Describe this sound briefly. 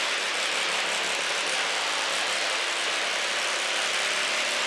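Stock Simplicity garden tractor's engine running steadily under load as it drags a weight-transfer sled across a dirt track.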